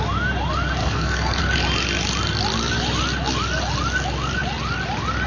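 Emergency vehicle siren in a fast yelp, a rising sweep repeated about three times a second, over a steady background of noise.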